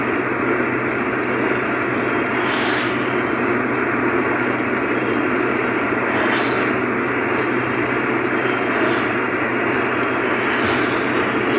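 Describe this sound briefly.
Steady road, tyre and engine noise heard inside a car's cabin at motorway speed, with a constant low hum and a few brief faint ticks.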